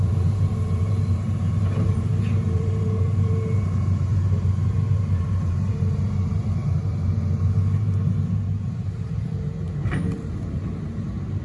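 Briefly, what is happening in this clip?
Hitachi ZX210 amphibious excavator's diesel engine running steadily under working load, with a hydraulic whine that comes and goes as the boom and bucket move.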